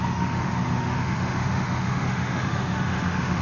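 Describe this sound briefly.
SM30 diesel shunting locomotive's engine running as the locomotive moves slowly past with its train. The low engine hum shifts in steps and grows louder as it draws near.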